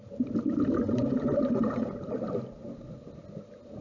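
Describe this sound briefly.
Scuba diver breathing through a regulator underwater.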